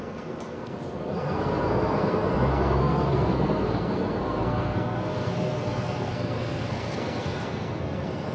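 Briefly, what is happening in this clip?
MAN Lion's City G articulated bus heard from inside the cabin while driving.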